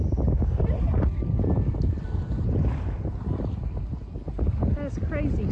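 Wind buffeting the microphone: a loud, gusty low rumble with irregular thumps. A voice is heard briefly near the end.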